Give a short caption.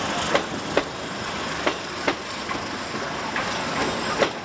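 Passenger train's wheels clacking over rail joints and switch points.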